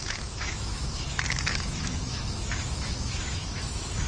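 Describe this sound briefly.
Aerosol spray paint can hissing in long, steady spurts as black paint is sprayed onto a concrete wall.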